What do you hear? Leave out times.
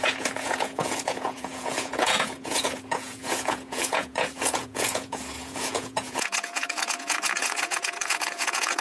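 Hands squeezing and kneading slime, making wet crackling and popping clicks. The first part is a clear speckled slime.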